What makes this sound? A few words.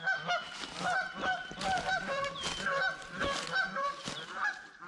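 waterfowl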